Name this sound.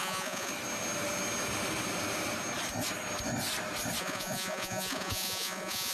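vacuum cleaner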